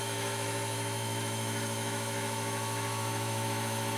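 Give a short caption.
Home-built EMDR magnet motor generator running steadily under load: a constant electric hum with a rapid buzz, the buzz coming from the piezo discs wired in series with the generator coils. Its flywheel is slightly out of balance and its bearing is slowly wearing out.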